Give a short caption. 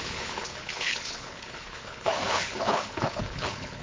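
Dry rice poured from a bowl into a steel pot of hot pilau paste.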